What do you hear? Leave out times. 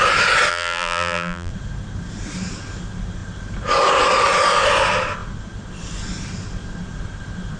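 A woman breathing hard through the mouth while holding an exercise.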